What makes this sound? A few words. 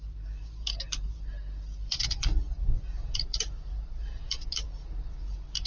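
brayer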